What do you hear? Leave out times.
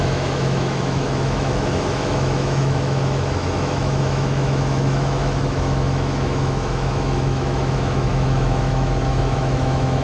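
Slick 540 aerobatic monoplane's Lycoming six-cylinder engine and propeller, heard from inside the cockpit: a loud, steady drone with a low hum that swells and fades several times as the aircraft manoeuvres.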